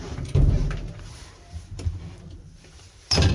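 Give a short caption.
Doors of a 1960s ZUD passenger lift being handled.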